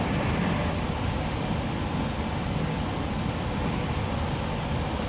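Inside the passenger cabin of an NS ICMm intercity electric multiple unit running along the line: a steady, deep rumble of wheels and running gear on the track.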